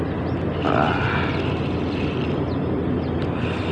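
Steady low rumble of a boat engine running on the river.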